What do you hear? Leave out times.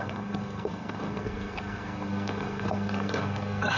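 A knife blade prying at a plastic rocker switch in an RV wall control panel: several sharp clicks and a short scrape as the switch is worked loose. A steady low motor drone runs underneath.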